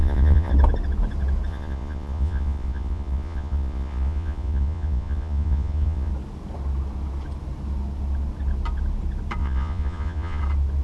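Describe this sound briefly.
Wind rumbling on the microphone of a rider on a moving chairlift.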